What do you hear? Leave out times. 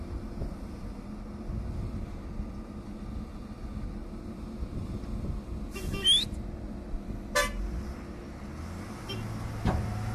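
Diesel engines of a Tata Hitachi hydraulic excavator and a tipper truck running steadily while soil is loaded.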